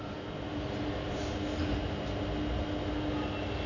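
Steady low background rumble with a faint steady hum, the room's ambient noise picked up through the microphone.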